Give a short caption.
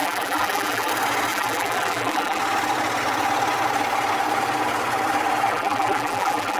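Scroll saw running steadily, its blade cutting a thin mahogany board along a traced curve, with a constant motor hum.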